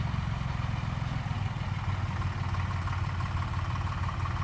recorded june 30th, 2008.
project: "hasenbrot - a private sound diary"
Ruppichteroth, Germany